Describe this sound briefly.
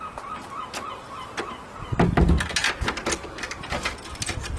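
A glazed back door being pushed shut and its handle and lock worked.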